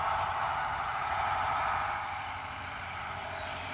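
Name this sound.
vehicle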